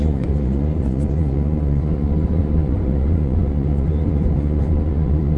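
Steady low drone of jet engines and airflow heard inside an airliner cabin in flight, with a faint steady hum above the rumble.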